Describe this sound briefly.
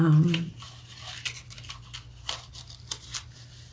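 Paper and foil sheets being handled and cut for die cutting: a run of short, crisp, irregular snips and rustles.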